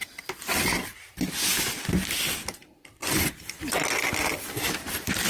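Cardboard boxes being handled and opened by hand: an irregular run of knocks, scrapes and rustles, busier in the second half.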